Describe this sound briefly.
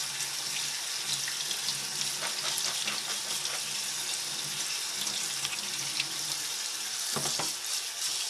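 Kitchen faucet running into a stainless steel sink, water splashing through a plastic colander of canned beans as a hand turns them to rinse them until the water runs clear.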